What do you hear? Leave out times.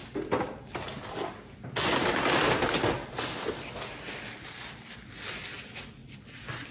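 Paper food liners crinkling and rustling as leftover chicken wings are packed into black plastic clamshell takeout containers, with a few sharp clicks and knocks as the lids close and the boxes are stacked.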